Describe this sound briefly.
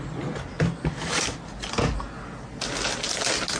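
A cardboard model-kit box being opened.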